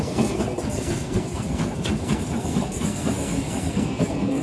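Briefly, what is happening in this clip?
A locomotive-hauled train runs through a station: a steam locomotive and diesel at its head, pulling a rake of coaches.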